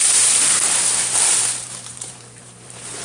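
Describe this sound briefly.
Plastic wrapping crinkling and crackling as a large aquarium canister filter is pulled out of its packaging.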